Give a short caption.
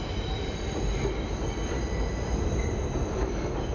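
R142 subway train running on an elevated steel structure: a continuous heavy rumble with the wheels squealing on and off in several high, thin tones.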